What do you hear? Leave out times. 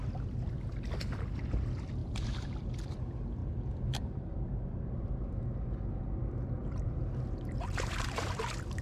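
Water splashing and sloshing around a wading angler as a hooked flounder thrashes at the surface and is scooped into a landing net, over a steady low rumble.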